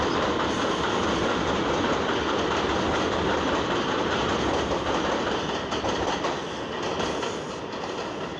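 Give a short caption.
Subway train pulling out on elevated track, growing louder as it gathers speed, with rapid clickety-clack of wheels over rail joints and a whine rising in pitch.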